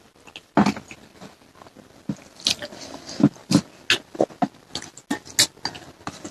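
People chewing mouthfuls of rice and curry, with irregular wet mouth smacks and clicks; the loudest smack comes about half a second in.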